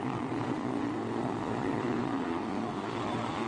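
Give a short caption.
BriSCA F1 stock cars racing, their V8 engines running hard, several at once, with the pitch rising and falling as they accelerate and back off.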